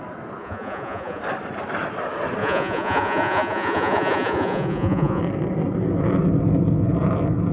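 Jet noise from the single Pratt & Whitney F135 turbofan of an F-35A Lightning II flying past and climbing away. The noise grows louder to a crackling peak about two and a half to three and a half seconds in, then turns to a deeper rumble as the jet moves off.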